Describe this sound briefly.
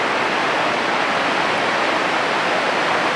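Steady rushing of the whitewater at Lava Falls, a big Colorado River rapid, heard from the bank above it.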